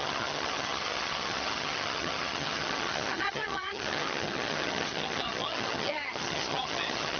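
Ocean surf washing up the beach with a steady rush, mixed with wind buffeting the microphone. Twice, about three and a half and six seconds in, a short high wavering cry sounds over the surf.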